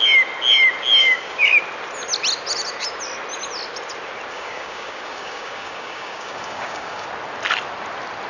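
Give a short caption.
Songbirds singing in short bursts of repeated notes over the steady rush of mountain streams.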